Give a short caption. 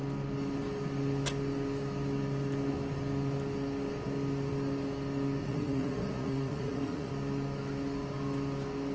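Steady low drone of a car ferry's engines under way, a hum of several held tones over a rush of noise.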